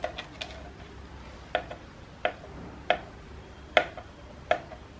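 Kitchen knife chopping boiled egg whites on a plastic cutting board: a few quick taps at first, then single knocks of the blade on the board a little under a second apart.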